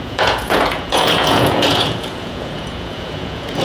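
A leather camera harness being handled, its straps rustling and its metal clips and rings clinking, in two short bursts and then a longer one, settling quiet about halfway through.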